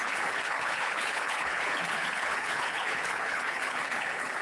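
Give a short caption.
Audience applauding: a steady round of hand-clapping from a roomful of people.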